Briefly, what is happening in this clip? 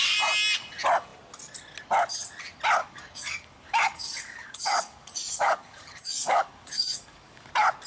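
Parrots calling: many short, sharp squawks in quick succession, broken by a few longer harsh screeches.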